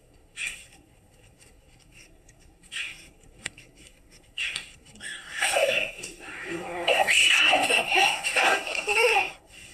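Young children laughing: a few soft breathy giggles at first, then loud laughter from about five and a half seconds in, with one high, rising squeal.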